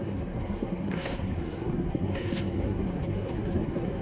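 Fingers rustling through dry ground spice powder in a stainless steel bowl: a few faint, soft rustles over a steady low hum.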